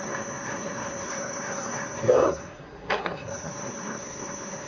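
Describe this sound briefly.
DIY CNC mill running a rigid-tapping cycle with a spiral-flute tap: steady machine noise with a high whine.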